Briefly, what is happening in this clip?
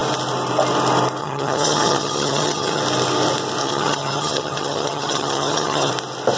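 Chopped onions sizzling in hot oil in a stainless steel kadai, with a steel slotted ladle scraping and clinking against the pan as they are stirred.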